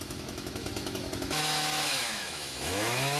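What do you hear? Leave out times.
Two-stroke petrol hedge trimmer engine.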